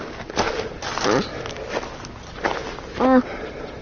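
A person's footsteps on outdoor ground, a few soft irregular steps and clicks, with a brief murmured voice near the end.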